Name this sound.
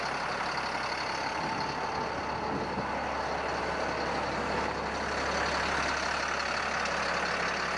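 outrigger alarm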